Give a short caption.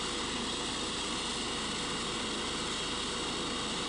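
Eurocopter EC135 T2+ helicopter running on the ground with its main rotor turning, its twin Turbomeca Arrius turboshaft engines and rotors making a steady, unchanging sound with a constant high tone.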